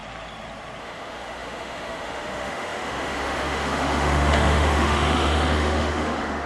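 1961 AMC Rambler American convertible with its factory inline-six engine driving past. Engine hum and tyre noise grow louder as it approaches, are loudest about four and a half seconds in, then fade as it moves away.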